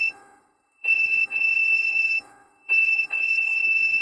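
Multimeter continuity beeper giving a steady high-pitched beep that cuts out and comes back about every two seconds, each beep lasting over a second with a tiny break just after it starts.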